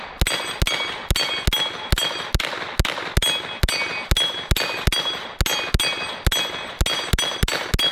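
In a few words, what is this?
gunfire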